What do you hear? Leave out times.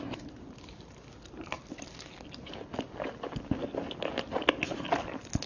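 Close-miked chewing of sushi rolls topped with crunchy tempura flakes.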